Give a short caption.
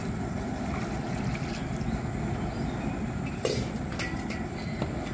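Steady low rumbling noise under a long metal ladle stirring chicken kurma in a large aluminium cooking pot.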